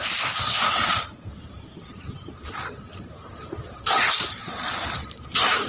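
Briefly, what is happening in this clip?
Coarse dry grain being pushed and spread by hand across a plastic tray.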